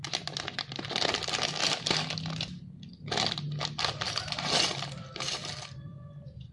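A clear plastic polybag crinkling as it is pulled open and shaken. Small plastic building-brick pieces rattle out of it, with a few separate clicks near the end as they land on the table.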